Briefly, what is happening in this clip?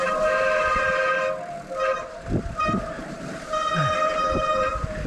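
A train's whistle blowing a series of blasts, each a chord of several steady tones: three long ones.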